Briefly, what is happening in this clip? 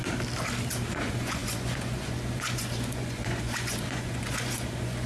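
Kitchen shears trimming refrigerated pie crust dough along the rim of a pie pan: faint, irregular snips and clicks.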